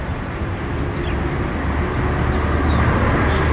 太武社區, Jinsha Township - Birds and Traffic Sound
Birds singing, Traffic Sound
Zoom H2n MS +XY
金門縣 (Kinmen), 福建省, Mainland - Taiwan Border